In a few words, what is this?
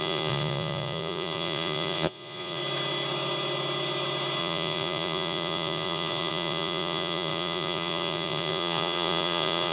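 milling machine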